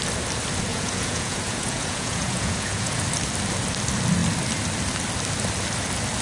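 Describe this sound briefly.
Steady rain falling, with scattered small sharp ticks of drops landing.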